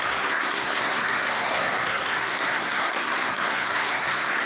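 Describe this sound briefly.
Audience applauding steadily after a live folk-band number.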